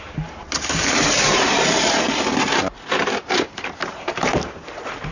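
Large cardboard sheet being torn and dragged off a wooden shipping crate: one long scraping rip lasting about two seconds, then several short rips and knocks.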